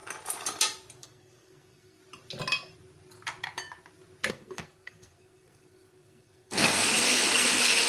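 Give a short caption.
A few scattered clinks and knocks as ice goes into a glass blender jar.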